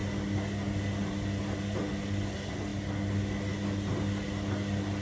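Steady electrical hum of a running kitchen appliance, low and even, with a faint thin high whine above it.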